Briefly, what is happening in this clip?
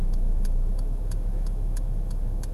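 Inside a manual-gearbox Mercedes hatchback, the engine runs with its revs rising and falling as the learner works the clutch and accelerator on a downhill slope, trying to move off for a reverse park. A steady, evenly spaced ticking, typical of the indicator relay, runs over the engine sound.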